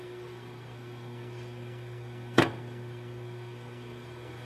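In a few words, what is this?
hum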